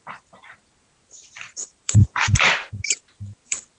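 Scattered short clicks and rustling noises, with a few soft low thumps in the second half.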